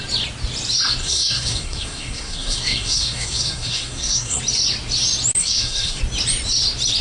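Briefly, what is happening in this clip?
Many small birds chirping continuously in quick, high notes, with an occasional longer call standing out.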